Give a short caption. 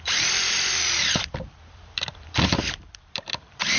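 DeWalt cordless driver driving screws into a wooden block, in three runs.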